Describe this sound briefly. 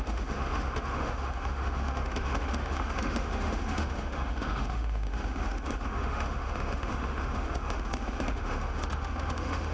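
Racing kart engine running hard at speed, heard close up from a camera mounted on the kart itself; loud and steady throughout.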